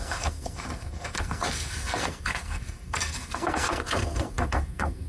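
Paper handling: magazine pages being turned and handled by hand, a run of short rustles and light taps, busiest in the second half.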